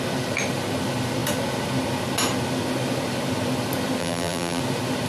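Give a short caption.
A handful of short, sharp clinks and knocks of glassware and kitchenware being handled.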